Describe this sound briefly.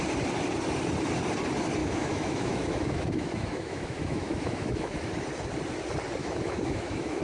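Surf breaking and washing over a rocky shore, a steady rushing noise, with wind buffeting the microphone.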